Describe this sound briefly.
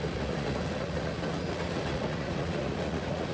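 A freight train's covered hopper cars rolling past, their steel wheels running steadily and loudly on the rails.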